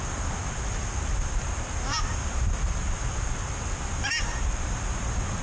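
Geese honking, three short calls about two seconds apart, over a steady low rumble, with one sharp click near the end.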